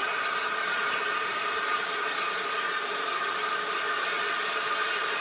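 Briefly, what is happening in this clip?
Rebuilt Bulleid Pacific steam locomotive standing with steam hissing from its open cylinder drain cocks.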